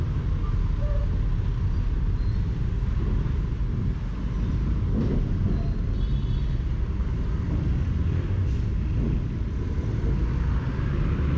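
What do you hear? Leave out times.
Honda motorcycle engine running at low speed with tyre and road noise.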